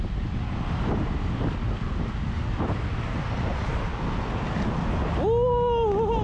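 Steady rumble of inline skate wheels rolling over concrete sidewalk, with wind buffeting the microphone. Near the end a short pitched tone sounds for under a second, rising at its start and dropping away.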